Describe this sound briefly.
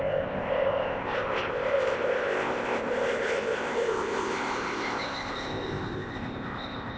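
A Bombardier CRJ regional jet's rear-mounted turbofan engines on landing approach.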